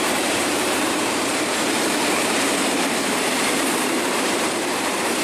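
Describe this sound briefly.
Container freight train wagons rolling past close by: the steady, loud running noise of steel wheels on the rails, with a faint high wheel squeal.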